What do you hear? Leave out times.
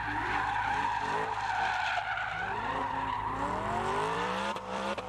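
Supercharged BMW E93 M3's 4.0-litre V8 revving up again and again in rising sweeps, with its tyres squealing steadily through a long slide.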